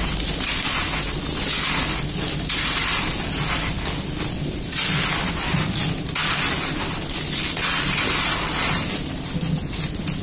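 Dry red dirt chunks being crushed and crumbled between bare hands, a gritty crunching with crumbs and dust falling onto a cement floor. A few sharper crunches come as chunks break.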